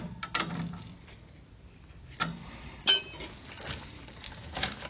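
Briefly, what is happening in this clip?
Scattered small clicks, taps and light metal clatter from hand work on a furnace gas valve's fittings, pilot tubing and wire connector, with light rustling between them. Several sharper metallic clicks stand out.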